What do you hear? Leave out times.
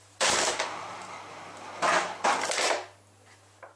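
Plastic pop bottle stamped flat, a sharp crack and rush of air through the garden hose that launches the stomp rocket car.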